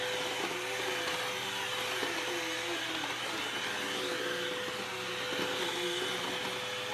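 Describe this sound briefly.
Bissell CleanView II bagless upright vacuum cleaner running steadily while pushed over a tile floor: a constant motor whine with a lower hum that wavers slightly in pitch.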